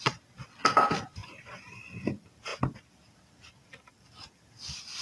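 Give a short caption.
Hands handling embroidery fabric and thread close to the microphone: faint rustling and small taps in a few short bursts.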